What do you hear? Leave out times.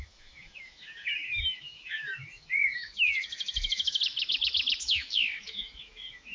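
Domestic canary singing.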